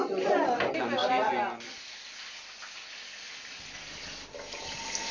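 Kitchen tap running into a sink while a tomato is rinsed under the stream. The steady water noise comes in about four seconds in.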